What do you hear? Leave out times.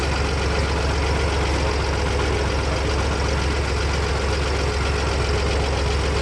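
Fendt Farmer 2 DE vintage tractor's engine running steadily with a loud, even low hum, heard from the driver's seat.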